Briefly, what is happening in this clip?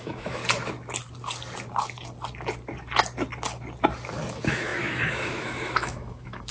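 Close-miked chewing and biting of a fast-food burger and fries: wet mouth clicks and soft crunches.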